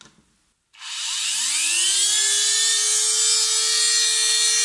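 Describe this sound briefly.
Dremel rotary tool running unloaded.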